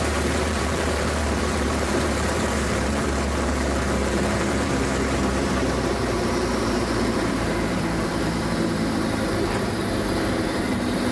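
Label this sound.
aircraft engine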